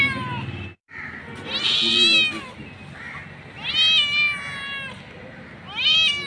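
A mother cat calling for her kittens: four drawn-out meows about two seconds apart, each rising then falling in pitch. The sound cuts out completely for a moment about half a second in.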